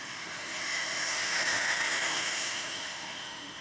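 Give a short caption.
Zip-line trolley pulley running along a steel cable.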